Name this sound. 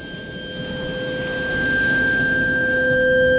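tuning fork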